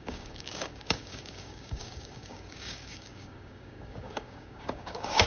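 Plastic shrink-wrap crinkling and tearing as it is peeled off a cardboard trading-card box, with scattered light clicks of the box being handled; the loudest is a sharp click about five seconds in.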